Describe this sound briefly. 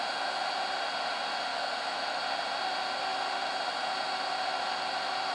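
Ryobi One+ 18V cordless heat gun running steadily, its fan blowing hot air in an even whir with a faint high whine.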